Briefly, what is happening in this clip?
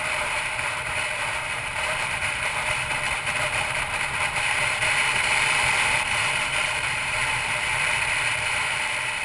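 Mercedes-Benz C250 Coupe on the move.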